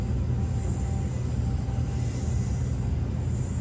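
Steady low hum and rumble with a faint even hiss over it, unchanging throughout, with no distinct events.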